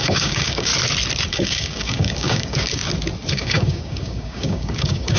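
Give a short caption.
Aluminum foil wadding crinkling as fingers press it down into a firework mine's tube: faint scattered crackles and small taps.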